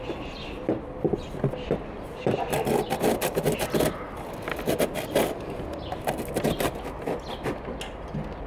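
A series of irregular sharp knocks and clicks, densest in the middle of the stretch, over a steady low background.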